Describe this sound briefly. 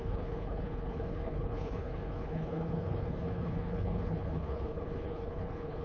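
Keio city bus heard from inside while under way: engine and drivetrain running with a steady whine, the engine note picking up a few times as the bus pulls.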